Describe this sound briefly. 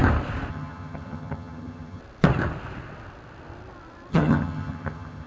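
Aerial fireworks shells bursting overhead.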